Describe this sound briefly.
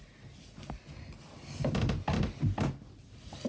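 Slime being squeezed and kneaded by hand and pressed onto a wooden tabletop: scattered small clicks and pops.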